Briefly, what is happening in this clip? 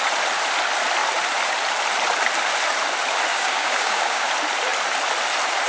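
Flowing water of a stream, a steady, even rush with no pauses.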